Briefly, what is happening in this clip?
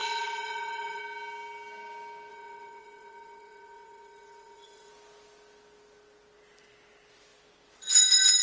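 Altar bells marking the elevation of the chalice at the consecration.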